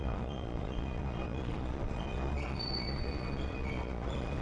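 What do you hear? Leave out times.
Underground metro train running in the station: a steady low rumble.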